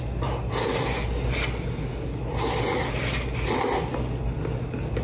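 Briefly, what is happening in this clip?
Noodles being slurped from a cup of instant tonkotsu-shoyu ramen.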